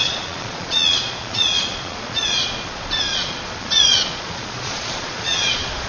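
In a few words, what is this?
bird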